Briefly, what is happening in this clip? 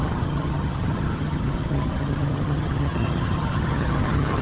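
City street traffic.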